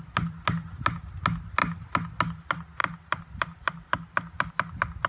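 A cedar limb being split by batoning: a piece of firewood used as a baton strikes the back of a blade over and over, in a steady run of sharp wooden knocks about three a second. The blows grow a little lighter near the end.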